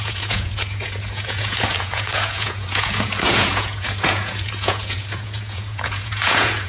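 Bubble wrap crinkling and crackling as it is handled and pulled off a small cardboard box, in irregular sharp crackles with the sharpest about halfway through and a longer rustle near the end, over a steady low hum.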